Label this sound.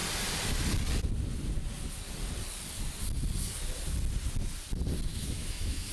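wind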